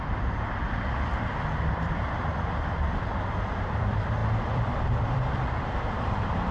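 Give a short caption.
City road traffic: a steady wash of passing vehicles.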